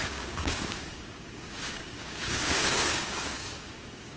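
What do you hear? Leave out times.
Hand-sewing of heavy cloth: needle and thread drawn through fabric, with soft rustling of the cloth.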